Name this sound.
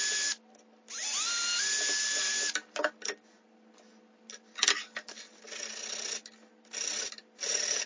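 electric drill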